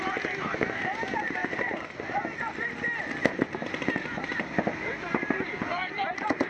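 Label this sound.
paintball gun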